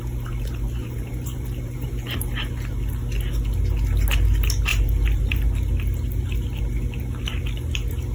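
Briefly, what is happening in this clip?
A cat lapping water from a pet drinking fountain: many small, quick clicks over a faint steady low hum.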